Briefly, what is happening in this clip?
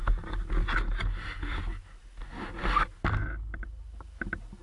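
Handling noise on a small camera's microphone as the drone is picked up and carried: irregular scraping, rubbing and knocks over a steady low wind rumble.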